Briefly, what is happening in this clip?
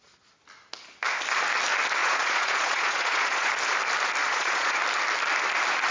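Audience applause: a few scattered claps.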